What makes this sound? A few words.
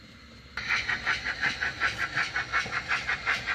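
steam locomotive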